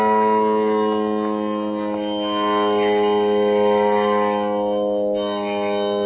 Recorded with ZOOM H1 near the strings while I makes a drone sound with the Ebow. Guitar is a Jazzmaster. No amplifier used.